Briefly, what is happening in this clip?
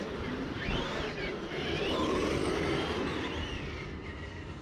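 Electric motor of a small radio-controlled car whining, rising and falling in pitch again and again as it speeds up and slows down.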